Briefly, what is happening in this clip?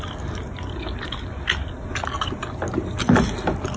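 A person chewing a mouthful of kabsa chicken and rice close to the microphone. Scattered soft mouth clicks.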